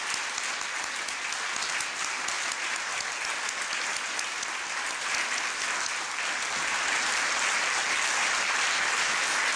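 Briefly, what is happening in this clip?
Large audience applauding steadily.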